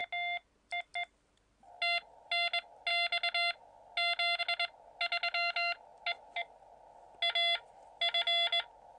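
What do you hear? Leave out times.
Morse code (CW) from a Xiegu X-6100 ham transceiver's speaker: a single steady beep keyed on and off in quick dits and dahs, in runs of characters with short pauses between. A narrow band of receiver hiss fills the gaps between signals at some moments and drops out at others.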